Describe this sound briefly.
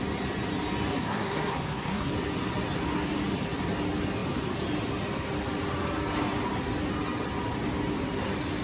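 SMYM-1825R1BP CNC router running with a steady machine drone and a faint whine that comes and goes, as its loading rollers push a wood panel onto the work table.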